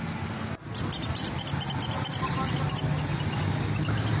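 A rapid run of short high-pitched chirps, several a second, over steady low street background noise. The sound drops out for an instant just before the chirping starts.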